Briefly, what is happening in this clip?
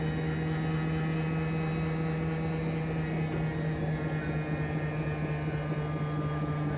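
The motor and gear train of a Balles Brothers carnival crane, a restored Exhibit Supply digger, running through one play cycle. Sharp mechanical clicks.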